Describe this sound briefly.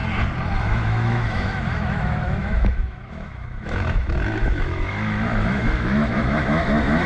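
Motocross bike engine revving up and down as the bike is ridden round a dirt track, heard from a camera mounted on the bike.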